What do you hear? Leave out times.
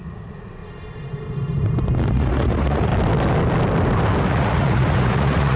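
Rushing, rumbling air noise picked up by a rocket's onboard camera in flight.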